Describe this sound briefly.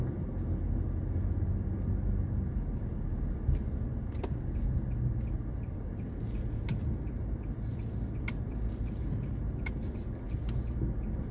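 A car's engine and tyres making a steady low rumble, heard from inside the cabin as it moves slowly. Scattered light clicks sound over it.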